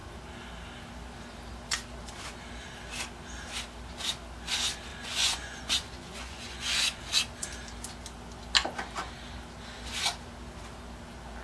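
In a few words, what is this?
aerosol can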